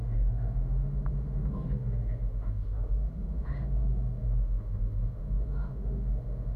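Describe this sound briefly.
Wind buffeting an action camera's microphone in flight, a steady low rumble.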